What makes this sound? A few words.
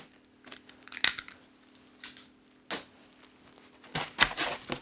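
cardboard box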